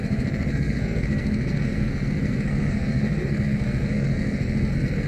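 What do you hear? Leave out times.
Kart engine running at a steady speed, heard from the kart's onboard camera.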